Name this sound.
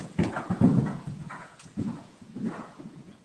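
horse hooves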